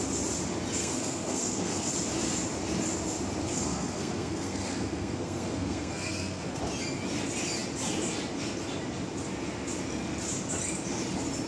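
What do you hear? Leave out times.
MTR M-Train electric multiple unit heard from inside the car while running along the track.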